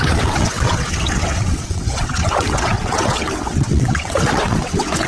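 Shallow tidal water splashing and trickling in small irregular spurts as a fine-mesh set net is lifted and worked through it by hand, over a low wind rumble on the microphone.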